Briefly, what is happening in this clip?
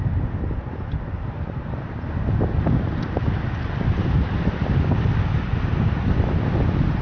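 Loud wind rushing over the microphone of a camera on a bicycle ridden at speed in a mass-start road ride, with faint ticks and rattles now and then.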